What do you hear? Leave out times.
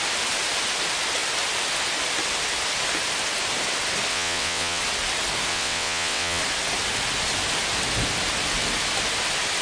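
Steady thunderstorm rain falling on lawns, pavement and a roof, an even hiss.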